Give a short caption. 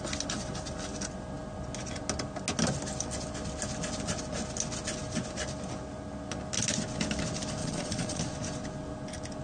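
Small tools and a metal laptop heatsink being handled on a motherboard.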